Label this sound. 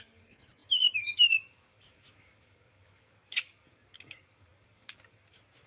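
songbird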